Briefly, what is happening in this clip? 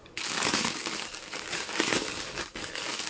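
Crinkling of a clear plastic bag holding a bundle of diamond-painting drill packets as it is handled and turned over, with a few brief pauses.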